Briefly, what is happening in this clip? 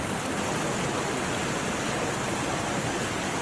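Fast-flowing mountain river rushing over rocks: a steady, loud wash of water.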